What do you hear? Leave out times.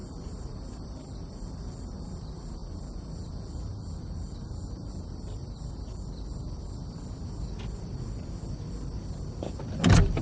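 A car door opened and shut.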